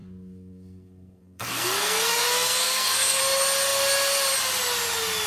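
Makita trim router, 530 W, switched on about one and a half seconds in. It gives a loud whine that climbs quickly as the motor spins up to speed, holds, then sinks steadily from about four and a half seconds in as it is switched off and coasts down.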